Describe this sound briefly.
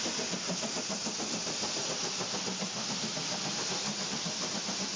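GWR Prairie 2-6-2T steam tank locomotive No. 5521 pulling out with its train: its exhaust beats and steam hiss come in an even, pulsing rhythm, with the rumble of the carriages on the rails underneath.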